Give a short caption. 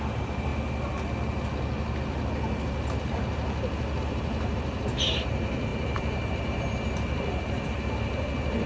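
Steady machinery hum with a constant high-pitched whine over it, unchanging throughout, with a few faint clicks now and then.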